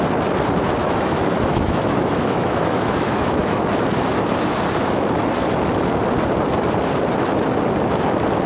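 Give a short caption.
Steady wind rush over the microphone of a camera on a moving motorbike, a constant loud roar that covers the engine.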